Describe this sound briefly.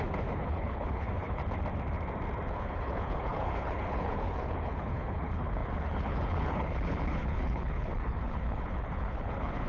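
Freight train cars rolling past close by: a loud, steady rumble of steel wheels on rail.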